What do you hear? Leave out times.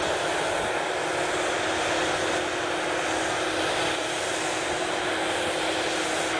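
Claas Jaguar 980 forage harvester chopping maize, its engine and chopper running under load as one loud, steady drone with a held tone, and a tractor running alongside.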